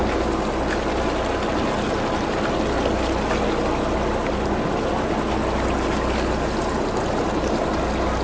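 Fishing boat's engine running steadily with a low hum, under the steady wash of sea water along the hull.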